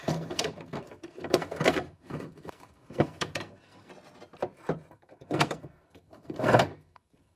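Irregular knocks and clunks of a replacement window regulator and motor being worked into a pickup truck's door, with a quick run of sharp clicks near the end.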